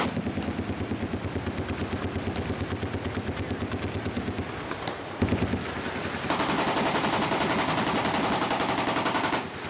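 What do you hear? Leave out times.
Several machine guns firing at once, overlapping streams of full-automatic fire.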